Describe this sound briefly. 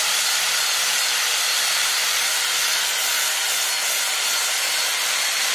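Corded electric rotary sander running steadily with its sanding disc pressed against a patch of epoxy filler on a boat hull, grinding the filler level before painting.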